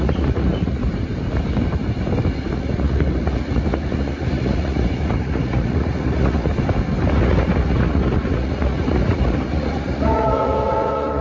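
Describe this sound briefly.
A train running with a heavy, continuous rumble.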